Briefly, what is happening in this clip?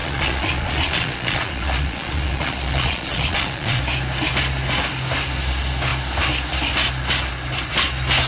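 East Midlands Railway Class 222 Meridian diesel multiple unit moving past close by. Its underfloor diesel engines give a steady low drone, and its wheels click irregularly over the rail joints and pointwork throughout.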